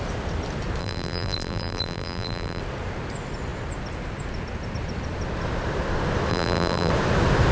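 Strong, gusty wind rushing through the bare branches of a leafless birch tree, easing a little in the middle and building again toward the end. A small bird gives a few short, high, falling chirps about one to two seconds in.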